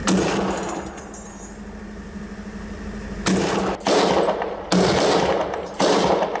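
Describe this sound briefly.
Gunfire in a firefight.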